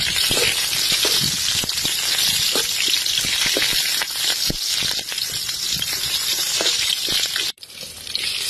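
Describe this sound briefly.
Garlic, root slices and leaves sizzling in hot oil in a large metal wok, with a metal spatula clicking and scraping against the pan.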